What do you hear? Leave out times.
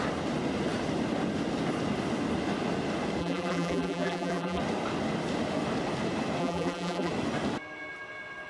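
Freight train hopper wagons rolling past at close range: a steady, loud rumble and rattle of wheels and running gear, with a few sharp clicks over the rail joints.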